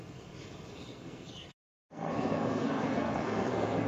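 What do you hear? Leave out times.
Steady outdoor background rumble with a low hum.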